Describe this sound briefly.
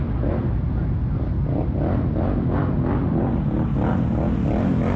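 ATV engine running loud and steady.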